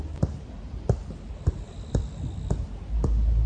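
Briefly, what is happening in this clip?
Football being juggled on the feet.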